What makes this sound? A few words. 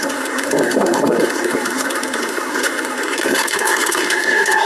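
wire cutters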